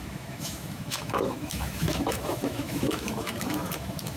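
Light, scattered clicks and taps with a soft rustle as hands handle trading cards and their packs on a playmat.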